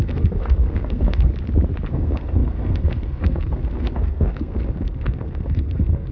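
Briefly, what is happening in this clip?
Large fire roaring steadily, a dense low rumble full of irregular crackles and pops.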